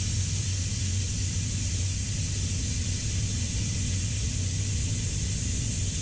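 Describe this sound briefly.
Diesel-hydraulic engine of a DB Class 294 locomotive running with a steady low rumble, heard from the cab while the locomotive moves slowly.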